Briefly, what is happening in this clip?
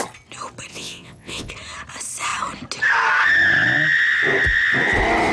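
Film soundtrack.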